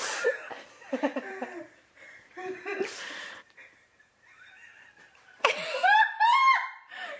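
People laughing in bursts, dying down briefly, then a loud high-pitched fit of giggling about six seconds in.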